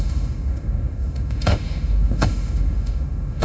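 2011 Chevrolet Tahoe's V8 idling, heard from inside the cabin as a steady low rumble, with a few sharp clicks, the loudest about one and a half seconds in.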